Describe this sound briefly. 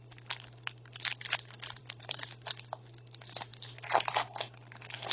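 Foil wrapper of a trading-card pack being torn open and crinkled by hand.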